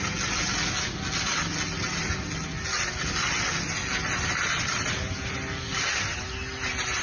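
Pole hedge trimmer cutting into a leafy hedge overhead, a crackling, rustling noise of clipped leaves and twigs that comes in uneven surges.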